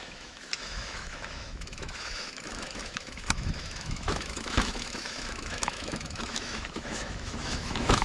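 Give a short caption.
A 29-inch full-suspension mountain bike ridden along a dirt trail.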